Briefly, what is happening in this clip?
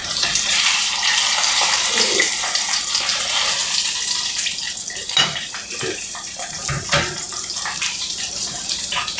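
Salmon bites sizzling in hot frying oil, with a few sharp clinks and scrapes of a slotted spatula against the pan as the pieces are lifted out.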